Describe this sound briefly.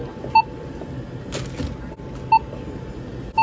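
Self-checkout barcode scanner beeping as items are scanned.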